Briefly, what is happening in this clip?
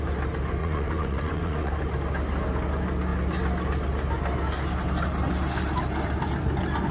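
Komatsu crawler bulldozer at work pushing and spreading gravel: its diesel engine runs under load as a steady low drone, mixed with the rumble of tracks and moving stone.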